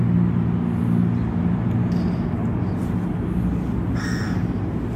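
A steady low engine hum, as from road traffic, over outdoor background noise. The hum fades about halfway through.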